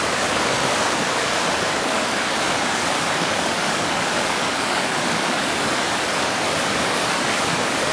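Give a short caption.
Creek water rushing and splashing over rocks in a shallow rapid, a steady, unbroken rush.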